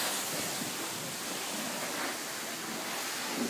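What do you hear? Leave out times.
High-pressure car-wash wand spraying hot water, a steady hiss with water spattering against the side of a bus.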